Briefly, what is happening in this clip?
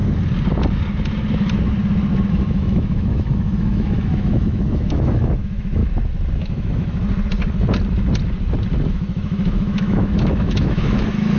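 United US 100 motorcycle's 100cc single-cylinder four-stroke engine running at steady low revs with wind noise.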